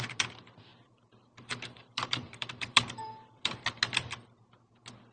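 Computer keyboard keys typed in quick bursts of clicks, thinning to a few single keystrokes near the end, over a faint steady hum.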